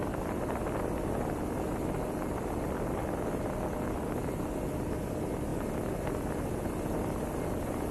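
MFD Nimbus model plane in flight, heard through its onboard camera: a steady rush of wind noise with a faint steady hum.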